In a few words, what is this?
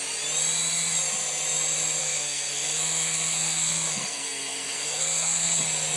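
RC helicopter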